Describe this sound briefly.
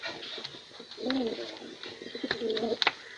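Domestic pigeons cooing: about four warbling coos in the first two-thirds.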